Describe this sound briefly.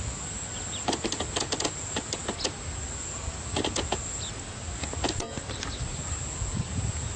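Open-field ambience.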